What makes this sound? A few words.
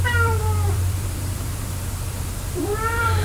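cat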